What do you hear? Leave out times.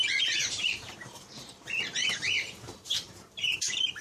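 Caged ringneck parakeets at a feeding bowl.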